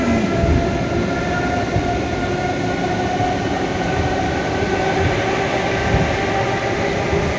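Suburban electric train carriage running at speed: a steady rumble and rattle of the moving carriage with a steady whine over it, heard from inside the carriage.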